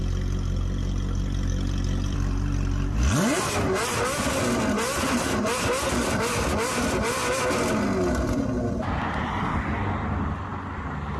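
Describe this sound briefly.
Straight-piped Ferrari 458 Italia's V8 idling with a steady low note.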